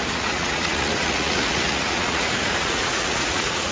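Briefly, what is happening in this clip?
Rotating side brushes and water spray of a MacNeil tunnel car wash scrubbing a car, making a steady rush like heavy rain. It swells louder and eases a few times as the brushes move over the car.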